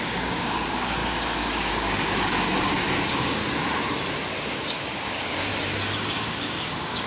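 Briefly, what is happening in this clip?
Road traffic: a minibus drives past close by.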